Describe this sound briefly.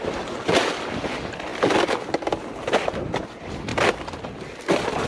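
A hunter's footsteps pushing through marsh cover.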